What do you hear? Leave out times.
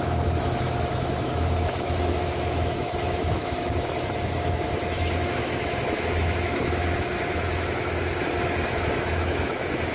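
Engine of a small passenger ferry boat running steadily under way: a low throb with a steady whine above it, over a hiss of wind and water.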